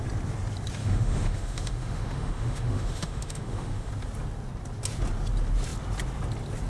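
Škoda Octavia RS heard from inside the cabin while driving on snow: a steady low engine and road rumble, with scattered sharp clicks and rattles.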